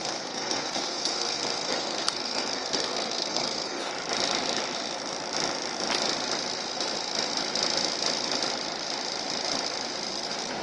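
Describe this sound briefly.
Cabin noise on the upper deck of a Volvo double-decker bus under way.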